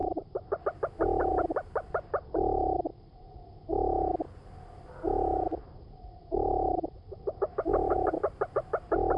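Looped frog calls in an edited sound collage: a low croak repeating about every second and a half, with a quick rattling trill laid over it twice.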